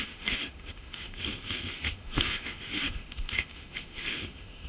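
Irregular close-up scraping and rustling on coarse sand, about a dozen short scrapes with a few sharp ticks, as fishing line is handled.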